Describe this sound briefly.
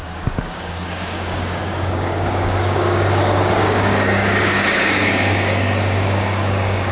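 A bus passing on the road.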